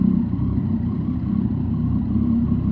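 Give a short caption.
Triumph Street Triple 675's inline three-cylinder engine running steadily at low revs while the motorcycle creeps along at walking pace.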